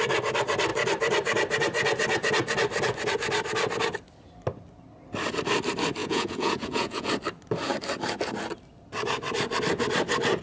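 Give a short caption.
Flat metal scraper scraping caked dirt and grime off a window sill in quick rasping strokes.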